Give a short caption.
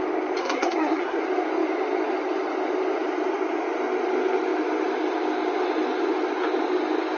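JCB tracked excavator's diesel engine running steadily as the machine crawls up onto a flatbed truck's deck.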